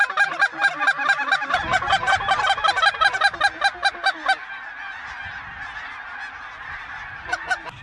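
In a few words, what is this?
goose flock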